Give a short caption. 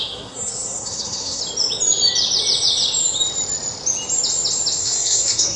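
Birds chirping and calling with short high notes and quick trills, one after another, over a faint steady outdoor hiss.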